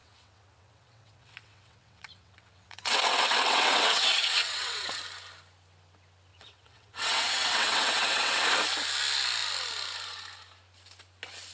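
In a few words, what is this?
pole saw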